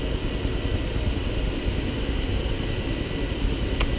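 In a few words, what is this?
background noise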